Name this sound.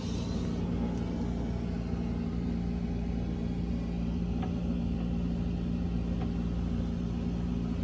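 motor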